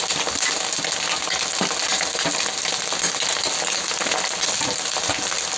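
Hot oil sizzling and crackling in a wok as freshly added chopped cabbage, carrot and green beans fry, a steady sizzle dotted with many small pops.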